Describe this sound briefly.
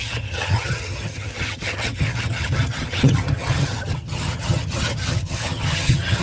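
Small brush scrubbing foamy cleaner on a car's door trim panel in fast back-and-forth strokes.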